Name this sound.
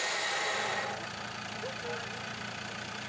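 diesel engine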